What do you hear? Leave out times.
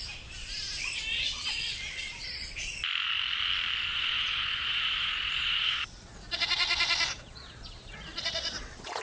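A series of short, different animal sound clips cut one after another.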